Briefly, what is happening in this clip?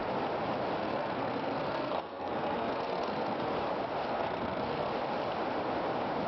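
Swollen Moira River floodwater rushing and breaking in white-water waves.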